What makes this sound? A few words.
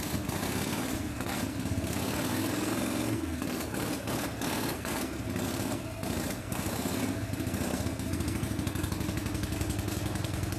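motorcycle engine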